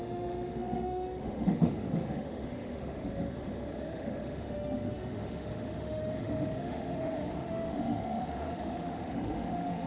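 Meitetsu 3500 series electric train running, with the whine of its traction motors climbing slowly in pitch as it gathers speed over the rumble of the wheels. There is a single knock about one and a half seconds in.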